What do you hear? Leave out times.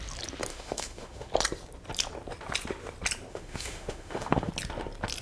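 Close-miked chewing of mouthfuls of egg biryani and chicken curry, a dense run of short wet mouth clicks, with fingers mixing rice and gravy on a steel plate.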